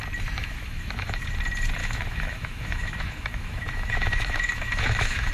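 Santa Cruz Tallboy LTC mountain bike descending dirt singletrack: wind buffets the GoPro's microphone with a low rumble while the knobby tyres roll over the trail and the bike and camera rattle and click over small bumps. A louder jolt comes about four and a half seconds in.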